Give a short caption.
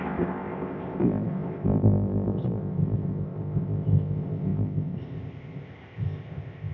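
Thunderstorm: thunder rumbling on and off.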